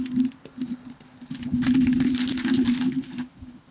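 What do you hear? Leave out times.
Hands crushing triangular blocks of dyed chalk, crunching and crumbling them to powder in three bouts.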